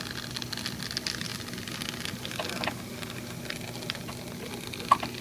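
N scale model train cars rolling along the track: a steady crackle of many tiny clicks from wheels on the rails, over a steady low electrical hum. One sharper click comes about five seconds in.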